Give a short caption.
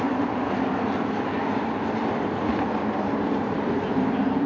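A pack of sport-class race trucks running laps together, with several engines at once whose pitch rises and falls as they go around.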